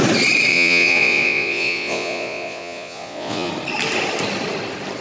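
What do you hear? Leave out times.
Badminton rally in a sports hall.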